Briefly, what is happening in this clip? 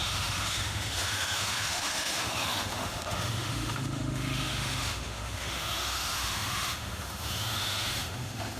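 Radio-controlled cars, among them a 1/8-scale buggy, running on a dirt track: their motors whir and their tyres hiss on the dirt, swelling and fading as they speed up and slow through the corners.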